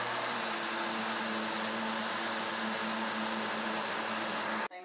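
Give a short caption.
Countertop blender running steadily, mixing a cornmeal cake batter while milk is poured in through the lid.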